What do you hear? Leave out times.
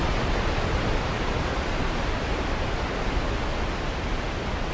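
Steady rush of a large waterfall: an even, continuous noise of falling water with no pauses or distinct splashes.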